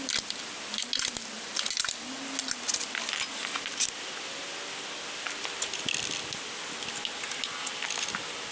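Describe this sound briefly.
Irregular metallic clicks and clinks of hand tools and engine parts being handled while working on top of an engine in its bay.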